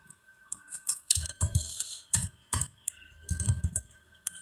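Typing on a computer keyboard: irregular keystrokes in two short runs, the second about three and a half seconds in.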